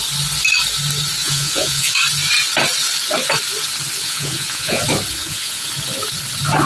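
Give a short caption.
A burger patty sizzling in a frying pan with a little oil, a steady frying hiss, with a scatter of sharp clicks and taps from a utensil in the pan.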